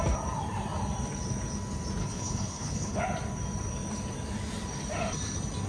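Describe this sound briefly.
Tropical garden ambience: insects chirring steadily in a high, even drone.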